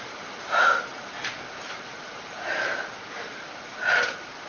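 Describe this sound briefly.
A woman's heavy breathing while doing push-ups.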